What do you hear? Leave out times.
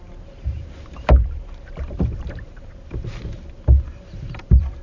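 Irregular knocks and thumps against a canoe hull, about seven in all, as a walleye is handled and unhooked in a landing net inside the canoe.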